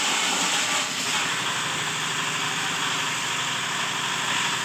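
Steady machine hum with a layer of hiss.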